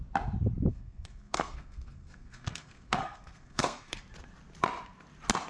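Pickleball rally: a hard plastic pickleball popping off solid paddles and the court, a dozen or so sharp hollow pops at about two a second.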